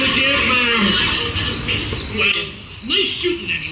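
Crickets chirping steadily, about three chirps a second, with a voice sounding underneath.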